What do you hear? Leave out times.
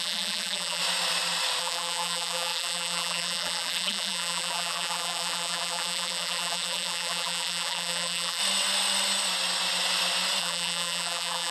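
FPV racing quadcopter's brushless motors and propellers whining in flight, recorded by the camera on board; the pitch keeps rising and falling as the throttle changes.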